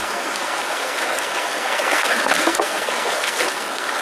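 Shallow river water flowing steadily as people wade through it on foot, with their legs splashing in the current; a short cluster of louder splashes comes a little past halfway.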